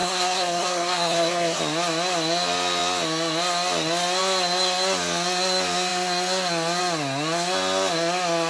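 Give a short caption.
Chainsaw at full throttle cutting into a pine trunk for a snap cut, its pitch dipping and wavering as the chain loads in the wood.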